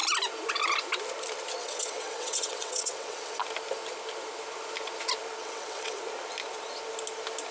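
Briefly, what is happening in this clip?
Scattered light metallic clicks and knocks as a crankshaft and its main bearing caps are set into a Jaguar E-Type engine block, over a steady hum.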